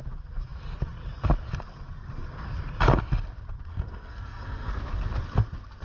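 Low steady rumble of a boat's engine with wind on the microphone, broken by several sharp thumps, the loudest about two and a half seconds in.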